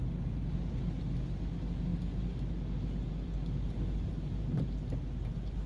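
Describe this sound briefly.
Car driving slowly on a rain-soaked road, heard from inside the cabin: a steady low rumble of engine and tyres on wet tarmac, with a few faint clicks.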